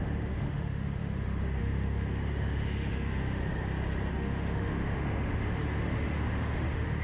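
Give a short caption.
Go-kart engine running steadily at speed, heard from the driver's helmet camera.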